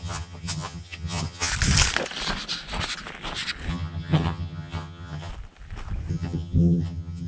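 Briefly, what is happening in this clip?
Footsteps of a walker crunching on a dry dirt and gravel trail at a steady pace.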